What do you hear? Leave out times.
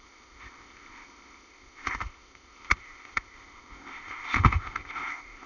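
A snowboard sliding and scraping over snow. A few sharp clicks come in the quieter first part.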